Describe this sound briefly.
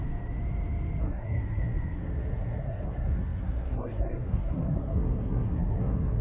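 Electric motorbike's 8-kilowatt motor whining as it speeds up toward 60 mph, holding pitch.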